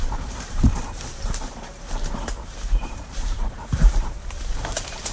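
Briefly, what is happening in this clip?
Footsteps through dry leaves and brush, with branches swishing and twigs snapping against the walker.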